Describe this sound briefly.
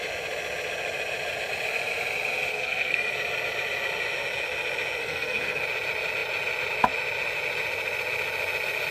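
Radio-controlled model Cat wheel loader driving and working its bucket, with a steady whir of small electric motors and gears.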